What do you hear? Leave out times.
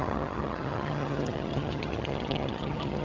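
Shallow creek water running and gurgling close to the microphone.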